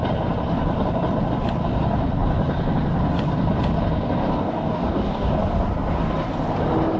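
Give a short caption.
Steady low rumble of a vehicle engine and road noise, with a faint steady hum and a few light clicks.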